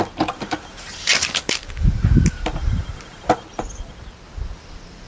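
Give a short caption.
A red plastic object knocking and scraping on gravel with handling noise.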